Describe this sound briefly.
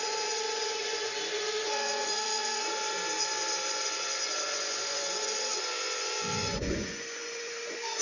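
A CNC router with a Bosch router spindle cutting plywood: a steady high motor whine throughout, with repeated rising and falling whines as the head travels along the cut.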